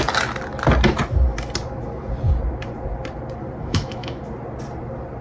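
Tarot cards being handled and shuffled: irregular sharp clicks and light taps, busiest in the first second and a half, with a single louder click about four seconds in.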